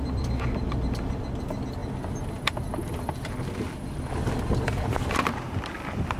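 Car moving slowly, heard from inside the cabin: a steady low rumble with scattered irregular clicks and knocks.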